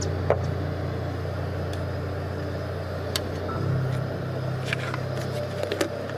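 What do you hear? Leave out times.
Sharp clicks and taps of a metal coffee can, its plastic lid and a scoop being handled as ground coffee is spooned into a glass French press. Under them runs a steady low mechanical hum.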